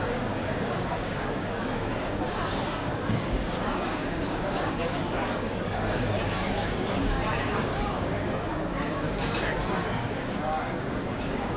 Marid, Plaza San Miguel - Mercado de San Miguel
(binaural) Entering and walking around the San Miguel market. the hall is packed. people getting their tapas, paellas, calamari sandwiches, sweets, coffees, wines, whatsoever and dining at the tables, talking, having good time.
Madrid, Spain, 29 November 2014